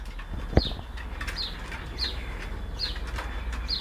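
A bird calling over and over in short, high notes that slide downward, six or seven of them, with a single sharp click just under a second in.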